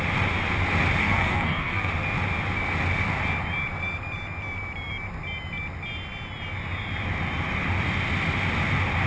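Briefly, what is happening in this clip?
Wind rushing over the microphone of a paraglider in flight, a steady roar that swells and eases a few times.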